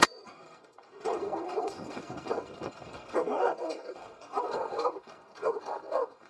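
A dog barking repeatedly in short bursts about a second apart, with a single sharp knock just after the start.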